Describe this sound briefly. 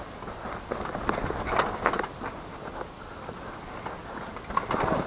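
Downhill mountain bike running fast down a rough dirt trail.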